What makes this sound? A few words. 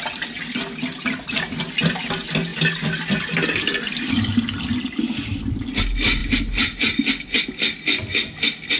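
tap water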